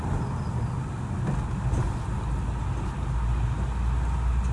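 Car cabin noise while driving: a steady low rumble of engine and road, heavier from about three seconds in.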